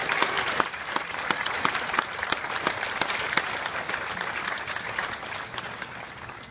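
Crowd of spectators applauding. It starts all at once and fades away over the last couple of seconds.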